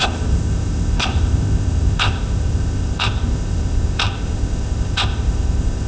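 A clock ticking at a steady once a second, seven ticks, over a low steady hum.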